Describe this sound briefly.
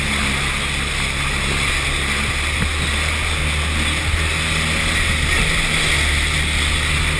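Sea-Doo 3D DI jet ski's 951cc two-stroke engine running at low speed with a steady low hum.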